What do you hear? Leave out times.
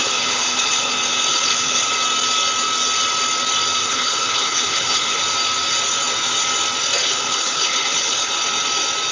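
Circular saw blade on a CNC wood lathe cutting a spinning wooden baseball bat blank, set to 3 mm per pass: a loud, steady sawing noise with a constant motor and blade hum.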